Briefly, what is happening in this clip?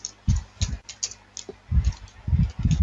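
Typing on a computer keyboard.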